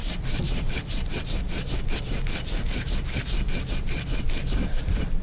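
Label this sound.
scraping tool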